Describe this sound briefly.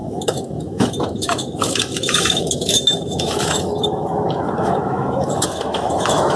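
A bunch of keys on a neck lanyard jangling and clinking in short, irregular bursts as the wearer shifts her body.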